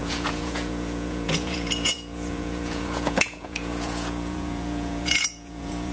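Metal engine parts being handled: a few light clinks and knocks, the sharpest about two, three and a half and five and a half seconds in, over a steady hum.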